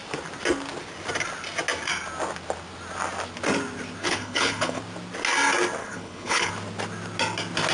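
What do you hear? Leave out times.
Steel tire irons clanking and scraping against each other and against an aluminium semi-truck wheel as the tire bead is worked, in a string of irregular metallic clanks with short ringing.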